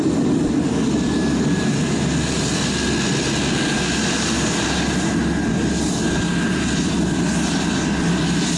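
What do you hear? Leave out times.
Beechcraft 1900 twin turboprop taxiing with its two Pratt & Whitney PT6A engines running, a steady multi-tone propeller drone.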